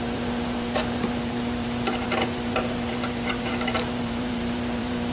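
Light, irregular clicks of meter probe tips touching terminals on a powered vintage tube radio chassis, about half a dozen over a few seconds, over a faint steady electrical hum.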